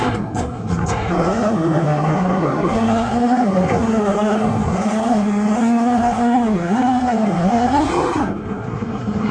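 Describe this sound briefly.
FPV racing quadcopter's motors and propellers whining as heard from the onboard camera, the pitch rising and falling constantly with the throttle.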